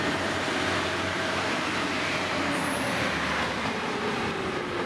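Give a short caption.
JR Shikoku 2700 series diesel railcars with their engines running as the train moves off and passes, the engine note rising as it accelerates and falling again later.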